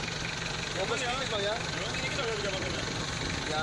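Isuzu Panther's diesel engine idling steadily, heard close to the engine bay.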